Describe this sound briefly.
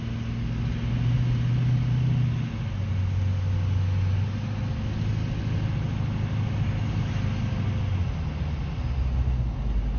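Car engine and road noise heard from inside the cabin while driving, the engine note shifting in pitch a few times as the car slows for the turn and picks up speed again.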